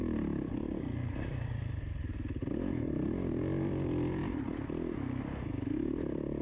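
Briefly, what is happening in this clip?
Yamaha dirt bike engine being ridden hard, its revs rising and falling again and again with throttle and gear changes, and short clattering knocks from the bike over the rough trail.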